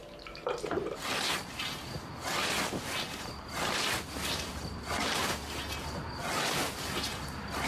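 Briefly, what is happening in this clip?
A scythe swishing through long grass in about seven slow strokes.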